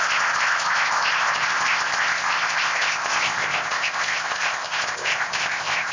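A large seated audience applauding, dense steady clapping that holds at an even level throughout.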